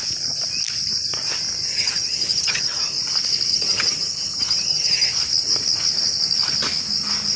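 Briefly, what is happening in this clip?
Steady high-pitched chorus of insects.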